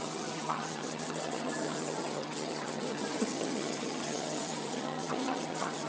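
Airbrush spraying paint: a steady high hiss of air that drops out in short gaps several times, with quick runs of them about one, two and five seconds in.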